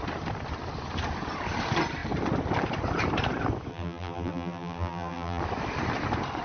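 Wind buffeting the microphone of a moving motorbike: a steady low rushing rumble with a few sharp clicks.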